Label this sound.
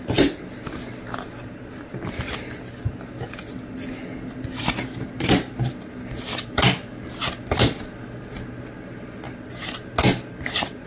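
card pack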